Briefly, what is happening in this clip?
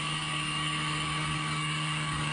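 Honda NC30 race bike's V4 engine running at high revs, heard on board at track speed.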